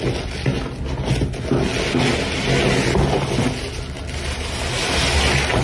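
A soap-soaked sponge squeezed and worked by gloved hands in a sink of thick suds: wet squelching and sloshing of foam and soapy water that swells and fades, with three short sharp wet clicks, the last the loudest.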